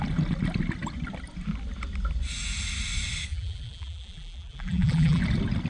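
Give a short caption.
Scuba diver breathing through a regulator underwater: a short hissing inhale.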